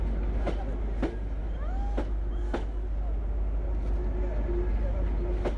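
Passenger train coaches passing close at speed: a loud steady rumble with a steady hum, and sharp clicks in pairs about half a second apart as the wheelsets cross rail joints.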